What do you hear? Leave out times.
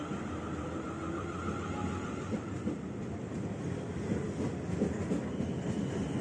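Class 450 Desiro electric multiple unit pulling out of the platform.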